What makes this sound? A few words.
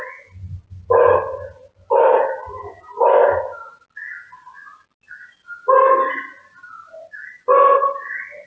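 dog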